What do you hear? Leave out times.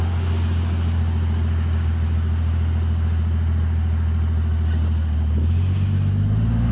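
1962 Chevy II convertible driving with the top down: steady engine and road noise.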